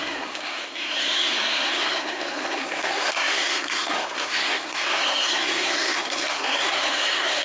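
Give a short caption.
1:10 Himoto short course RC truck driving on gravel: a motor whine that rises and falls with the throttle over the noise of tyres on loose stones.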